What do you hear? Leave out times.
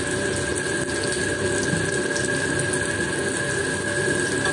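Breaded pork chops frying in hot oil in a pan, sizzling.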